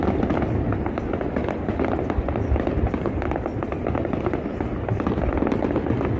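Aerial fireworks display: a fast, unbroken run of shell bursts and crackles, several sharp bangs a second.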